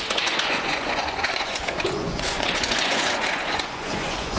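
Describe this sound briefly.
Pig-barn din.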